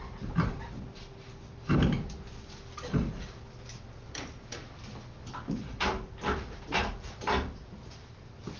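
Clunks and knocks of a car wheel and tools being handled while the front wheel of a jacked-up AMC Eagle wagon is changed: a heavy thump about two seconds in, then scattered sharp metallic clicks and knocks.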